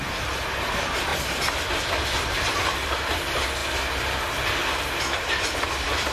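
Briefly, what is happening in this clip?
Freightliner bogie hopper wagons of a long freight train rolling steadily past, wheels clattering over the rail joints in a continuous clickety-clack.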